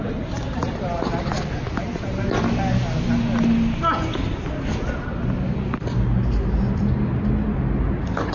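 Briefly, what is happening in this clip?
Tennis ball struck by rackets and bouncing on an outdoor hard court.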